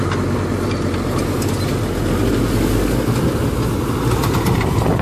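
Farm tractor engine running steadily under load as it drives a rotary tiller and a three-row ridge-forming plastic mulch layer through the soil: a constant low engine hum with a dense rumble and scattered small clicks.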